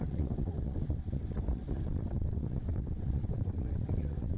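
Wind buffeting the phone's microphone: a steady low rumble. A few faint clicks come from hands handling the plastic trimmer spool and nylon line.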